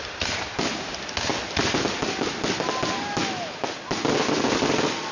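Fireworks display: a quick series of sharp bangs and crackles, building into a dense barrage of reports near the end that then dies away.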